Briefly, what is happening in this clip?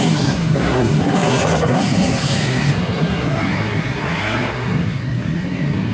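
Several motocross bikes racing together, their engine notes overlapping and repeatedly rising and dropping back as the riders accelerate and ease off.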